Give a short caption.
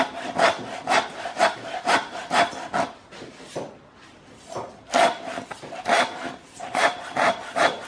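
Hand saw cutting through beef bone in a hanging steer's back leg.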